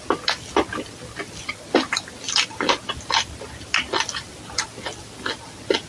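Close-miked chewing of chicken curry and rice, heard as a quick, irregular run of wet mouth clicks and smacks, about three a second.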